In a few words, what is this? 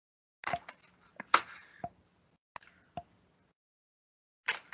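clicks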